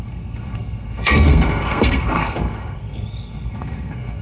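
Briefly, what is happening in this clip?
Heavy exhales while straining on a socket wrench against a seized lug nut.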